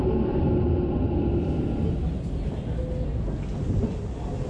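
Subway car running noise as the train comes to a stop: a steady low rumble with a motor whine that fades out about one and a half seconds in, leaving a quieter hiss.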